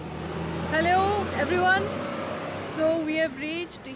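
Steady low rumble of a moving car, heard from inside it, with a voice speaking over it in two short stretches.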